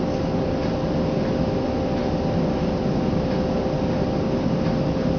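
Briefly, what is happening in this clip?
Toronto streetcar running along its route, heard from on board.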